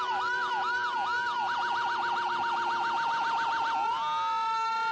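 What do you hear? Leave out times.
Whelen 295SDA1 dual-tone 200-watt siren through an SA314 speaker, sounding two tones at once.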